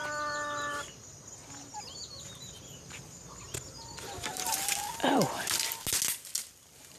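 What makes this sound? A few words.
chicken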